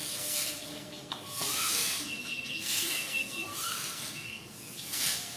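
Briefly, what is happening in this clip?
Outdoor birdsong.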